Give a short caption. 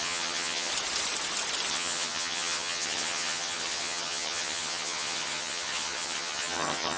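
Steady rain falling and pattering on the ground.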